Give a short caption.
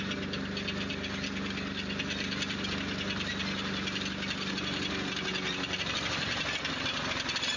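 Engine of a homemade Kettenkrad tracked motorcycle running steadily with a rapid pulsing beat as the machine drives across grass and passes close by.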